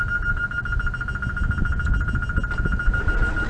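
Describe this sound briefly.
Door-closing warning signal of a double-deck TER regional train.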